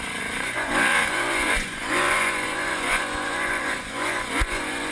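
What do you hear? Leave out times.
Dirt bike engine revving up and down repeatedly as it is ridden along a trail, its pitch rising and falling with each burst of throttle.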